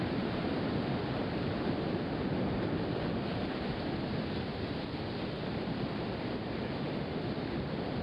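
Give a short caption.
Ocean surf washing onto a sandy beach, mixed with wind buffeting the microphone: a loud, steady rush of noise.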